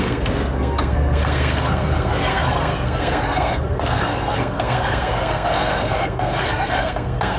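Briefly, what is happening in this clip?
Metal spoon stirring milk in an enamel saucepan as semolina is poured in, a steady scraping swish with a few sharp clinks of the spoon against the pan.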